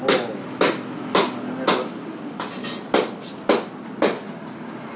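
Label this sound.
footsteps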